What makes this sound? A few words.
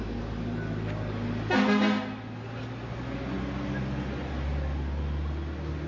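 car horn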